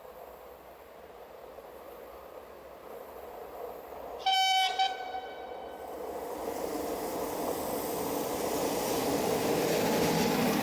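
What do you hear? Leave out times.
CFR electric locomotive hauling a passenger train.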